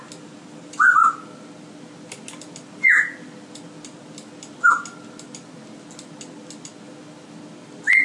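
African grey parrot giving short whistles, each sliding down in pitch, six of them spaced about one to two seconds apart; the one about eight seconds in starts with a sharp click.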